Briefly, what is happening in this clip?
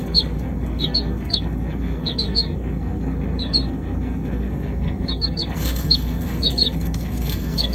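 Baby chicks peeping: short, high cheeps, often two or three in quick succession, coming in scattered runs with brief pauses between them.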